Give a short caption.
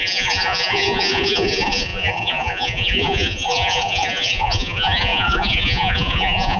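Chorus of many birds chirping and calling over one another, with a faint steady hum underneath and low rumbling now and then.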